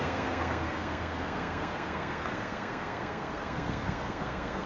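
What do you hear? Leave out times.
City street traffic: a steady background of cars.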